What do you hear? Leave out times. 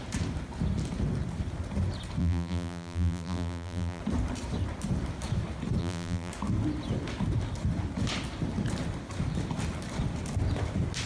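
Draft horses trotting on soft indoor-arena dirt footing: a steady rhythm of dull hoofbeats.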